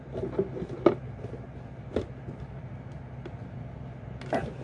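Hard plastic of a retail anti-theft security box clicking and creaking as a screwdriver wedged into its lid is twisted to pry it open: a few sharp clicks about a second apart over a steady low hum.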